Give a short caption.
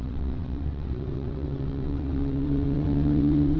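Sports car engine accelerating hard through the gears: its note rises and falls back several times.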